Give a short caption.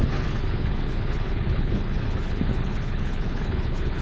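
A steady low engine hum, like an engine idling, with an even rumble underneath and no change in pace.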